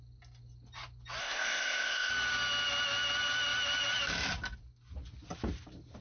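Cordless screwdriver running steadily for about three seconds, driving a screw into a Stihl 028 chainsaw's engine, and ending in a brief louder burst. A sharp knock follows about a second later.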